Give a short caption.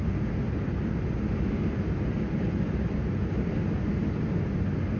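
Steady low rumble of a car being driven, heard inside the cabin: tyre and engine noise with no break or change.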